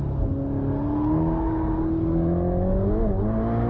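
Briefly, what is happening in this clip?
Ferrari Portofino's twin-turbo V8 heard from inside the open cabin, revs climbing and dropping repeatedly as the car accelerates and shifts around the track.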